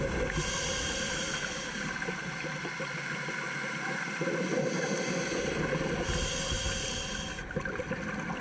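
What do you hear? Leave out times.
Scuba diver breathing underwater through a regulator.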